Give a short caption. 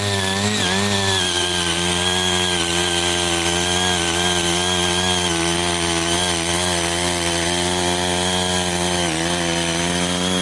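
Small petrol engine of a CY80 mini power tiller running steadily under load as it cuts a furrow, its pitch wavering slightly.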